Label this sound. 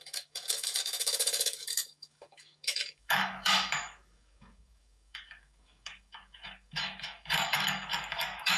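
drill press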